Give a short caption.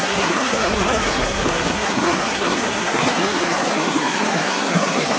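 Steady rush of a fast river flowing over and around granite boulders.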